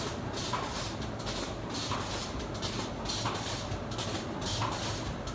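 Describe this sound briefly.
Automatic textile paper cone making machine running.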